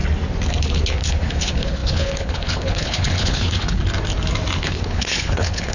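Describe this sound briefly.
Cats crunching dry kibble from plates: a run of irregular crisp clicks, over a steady low rumble.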